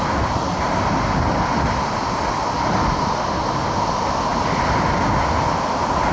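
Steady rushing roar of Gullfoss, a large waterfall on a glacial melt river, with wind buffeting the microphone.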